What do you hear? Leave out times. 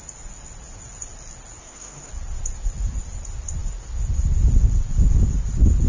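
Steady, high-pitched insect chorus trilling without a break.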